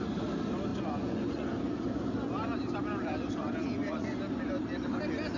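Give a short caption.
Several men talking at once over a steady, loud low rushing noise that continues without break.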